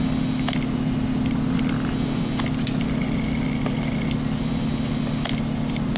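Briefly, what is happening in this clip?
Steady low hum with a few sharp clicks.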